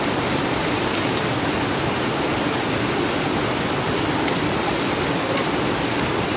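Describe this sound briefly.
Steady rush of running water.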